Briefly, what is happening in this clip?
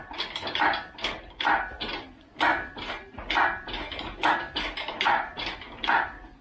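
Hydraulic engine hoist being pumped by its hand lever to lift a hanging engine.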